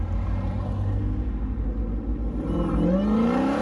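Car engines rumbling as cars pull away one after another. In the last second and a half, a Dodge Challenger accelerates close past, its engine note rising and loudest near the end.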